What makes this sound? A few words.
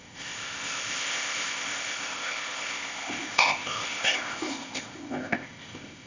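pan sizzle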